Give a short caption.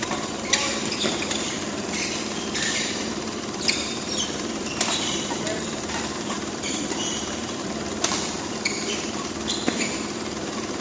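Badminton rally: a few sharp racket-on-shuttlecock hits and brief shoe squeaks on the court floor, over a steady hum from the hall's fans.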